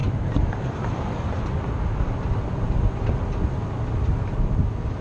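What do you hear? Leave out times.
Wind rumble buffeting the microphone over the steady road noise of riding along a paved road on a jet ski towed on its trailer.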